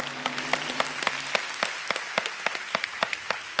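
Studio audience applauding a correct answer, with sharp individual hand claps standing out from the general clapping. The applause slowly tails off toward the end.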